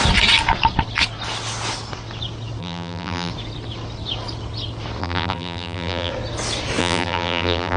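Handling noise: a jacket and a padded nylon unhooking mat rustling as hands work over a landed pike, with a quick run of sharp knocks and clicks in the first second or so, then quieter with a few faint ticks and a low steady hum.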